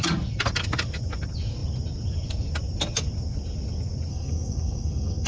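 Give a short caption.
Insects droning steadily in a high register, with a few sharp metallic clinks from a hand ratchet and wrench at work on the transmission pan bolts.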